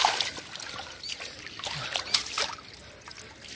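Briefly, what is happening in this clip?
Splashing and sloshing in shallow muddy water as bare hands grab a catfish, in several bursts.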